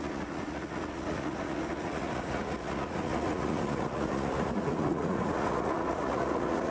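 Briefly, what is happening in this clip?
Four-wheel Ruston diesel shunter running along the track.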